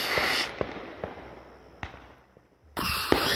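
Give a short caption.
Aerial fireworks going off.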